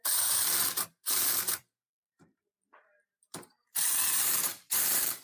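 A pneumatic wrench driving gearbox housing bolts in four short bursts, two near the start and two in the second half, each a loud mechanical rattle lasting about half a second to a second.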